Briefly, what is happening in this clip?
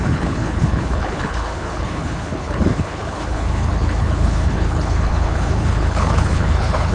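A Skoda Octavia's engine idling steadily, heard from inside the cabin, with a few faint clicks.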